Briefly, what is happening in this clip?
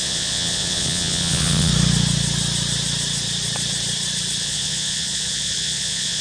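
Steady high-pitched drone of an insect chorus.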